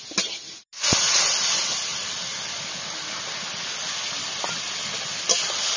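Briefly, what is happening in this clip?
Masala and crab pieces sizzling in hot oil in an iron karahi, a steady hiss, with a metal spatula knocking and scraping against the pan a few times.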